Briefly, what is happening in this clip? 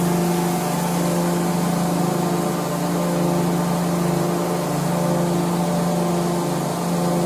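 Blast furnace taphole machine running in the cast house.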